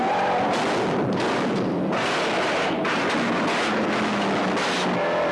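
V8 muscle cars, a Ford Mustang among them, running flat out at high speed, engines at high revs over heavy road and tyre noise, broken by several sharp bangs about a second apart.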